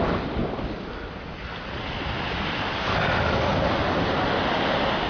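Ocean surf washing up the beach at close range, the wash swelling again about halfway through, with wind buffeting the microphone.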